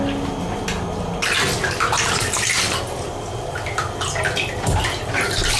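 Water splashing and dripping in a plastic basin as a kitten is washed, hands scooping and rubbing water over its wet fur. The splashes come unevenly, loudest from about one and a half to three seconds in and again near the end.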